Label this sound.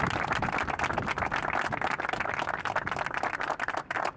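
applause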